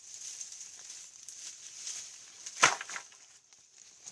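A bundle of cut bamboo poles dropped onto dry ground about three seconds in: one loud wooden clatter followed by a couple of smaller knocks.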